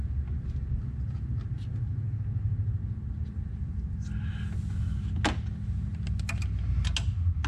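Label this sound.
power tool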